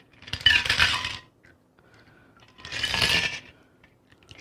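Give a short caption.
Cocktail being double-strained: liquid poured from a stainless shaker tin through a fine-mesh strainer into coupe glasses, in three separate pours with metallic clinks.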